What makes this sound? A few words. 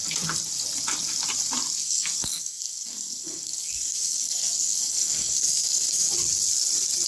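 sizzling butter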